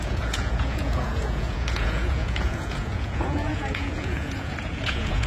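Wooden houses burning in a large fire, with sharp cracks and pops of burning timber scattered over a steady low rumble. Indistinct voices of onlookers come through.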